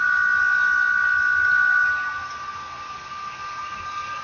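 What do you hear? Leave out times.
A faint, steady high-pitched whine made of a few pure tones over low hiss.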